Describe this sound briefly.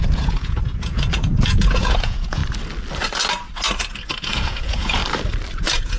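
Long-handled shovel scraping and digging through dry, stony soil, with stones knocking and clinking against each other in irregular strokes.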